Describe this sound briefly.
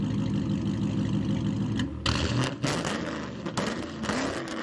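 Dodge Charger engine idling loudly.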